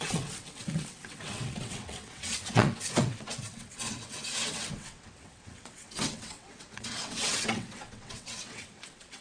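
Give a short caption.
Sheltie puppies moving about on a hard floor: irregular scuffling and pattering of paws and claws, with scattered knocks.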